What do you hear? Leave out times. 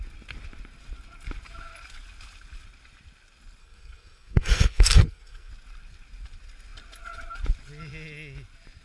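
Mountain bike descending a dirt singletrack, heard from a handlebar-mounted camera: tyres rolling over dirt and the bike rattling over bumps.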